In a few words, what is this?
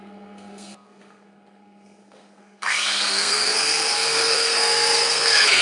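biscuit joiner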